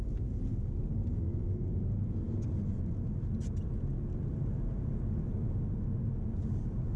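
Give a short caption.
Volkswagen Passat 2.0 TDI four-cylinder turbodiesel heard from inside the cabin, driving and accelerating on the road with a steady low engine and tyre rumble.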